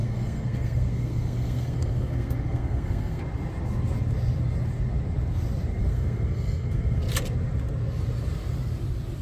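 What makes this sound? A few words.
rumble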